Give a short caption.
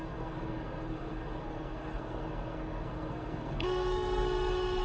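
Steady tyre and road noise inside a moving car.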